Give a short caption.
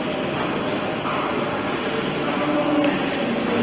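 Indistinct voices of people talking in a room.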